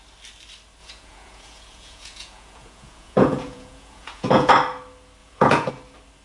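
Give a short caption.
Metal kitchen utensils clattering: faint scraping and rustling.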